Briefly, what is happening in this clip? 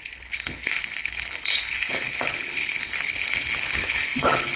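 Coconut oil sizzling in an aluminium wok with mustard seeds and garlic.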